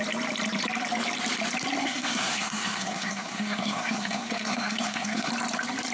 The sound of the well on St Stephans day 2021. Water flows from the basin and is channeled into a stream. In the past a chapel was built over the well which is a spring located below giants hill.
England, United Kingdom, December 2021